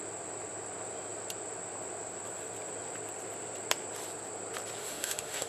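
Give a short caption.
Steady, high, even insect chorus from the grass.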